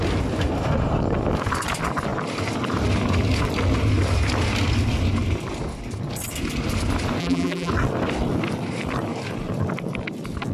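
Old electric tram running along its tracks, heard from the driver's platform: a low motor hum and the rolling of wheels on the rails, with rattles and clicks from the car body. The low hum is strongest from about two to five and a half seconds in.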